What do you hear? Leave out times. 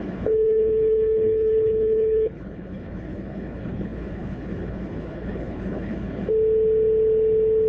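Steady car cabin rumble while driving.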